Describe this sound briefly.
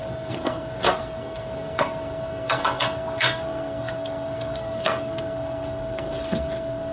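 Weber SmokeFire pellet grill powered on with its fire out: a steady motor hum.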